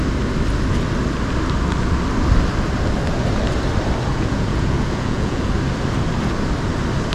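Gusty wind buffeting the microphone as a steady low rumble, with steady rain falling on the pond.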